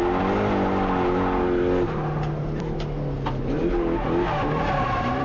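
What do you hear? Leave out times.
Drift car engines revving up and easing off again and again, the pitch rising and falling throughout, with skidding, squealing tyres.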